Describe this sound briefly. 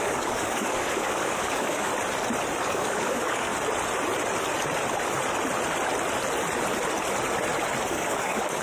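Shallow stream water running steadily over a rocky bed.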